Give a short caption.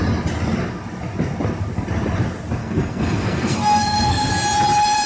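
Running noise inside the cab of a moving WAG-7 electric locomotive: a steady rumble and clatter over the track.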